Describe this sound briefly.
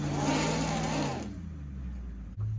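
Land Rover Discovery 2's V8 engine under load on a rocky climb.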